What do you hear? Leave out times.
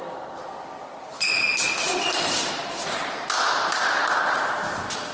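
Table tennis ball being hit back and forth in a rally: sharp clicks of the celluloid ball off the paddles and the table, some with a short ping, echoing in the hall.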